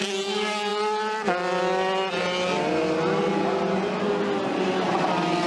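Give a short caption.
Motorcycle engine revving hard and continuously.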